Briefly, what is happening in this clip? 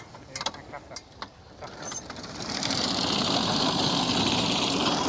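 Horse-drawn sickle-bar mowing machine cutting thick hay.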